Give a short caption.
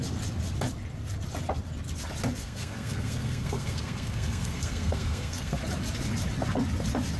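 Knife chopping through a rahu fish on a cutting block.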